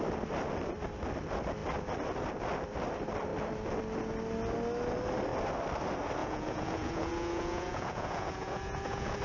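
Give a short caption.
Yamaha R6 inline-four sport bike engine heard from on board while riding.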